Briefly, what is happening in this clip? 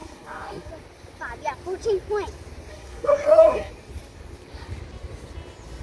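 Girls' voices in short exclamations and scattered words.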